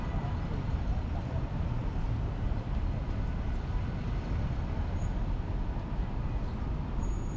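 City street noise: a steady wash of road traffic, with a low rumble of wind buffeting the microphone.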